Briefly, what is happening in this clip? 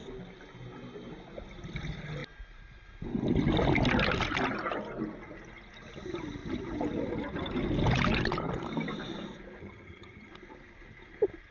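Scuba regulator exhaust bubbles from a diver breathing underwater.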